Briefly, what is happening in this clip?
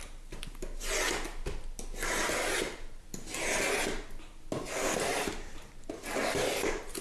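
Hands opening a cardboard hobby box of trading cards and pulling out its foil-wrapped packs: the box flaps tear open and the wrappers crinkle and rustle as the packs are handled and stacked, with a few sharp clicks.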